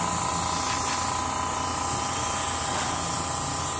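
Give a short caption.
Gravity-feed double-action airbrush spraying surfacer thinned with a little extra lacquer thinner: a steady hiss of air and paint.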